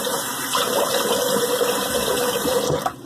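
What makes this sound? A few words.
water tap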